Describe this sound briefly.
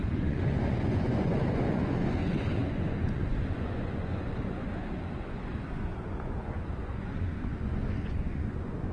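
Wind buffeting the microphone over small waves washing against a rock breakwater.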